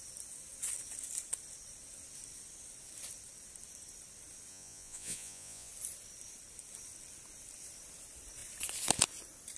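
Small fire of dry leaves and twigs just catching, with a faint steady hiss and scattered sharp crackles. A louder crackle or snap of twigs comes about eight and a half seconds in.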